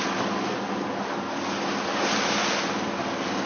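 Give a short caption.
A small boat's motor running at a steady hum under the rush and splash of water along the hull, with wind buffeting the microphone.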